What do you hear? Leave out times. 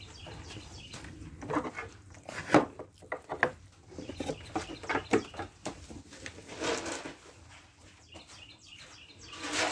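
Nigerian Dwarf goats bleating now and then.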